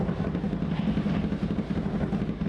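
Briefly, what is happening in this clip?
Water-ride machinery running with a steady low hum and a fast, even rattle.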